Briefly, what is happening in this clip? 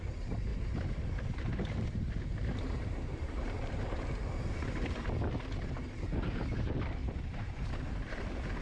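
Wind rushing over an action camera's microphone as a mountain bike descends a dirt downhill trail at speed, with constant rattling and knocking from the bike over rough ground.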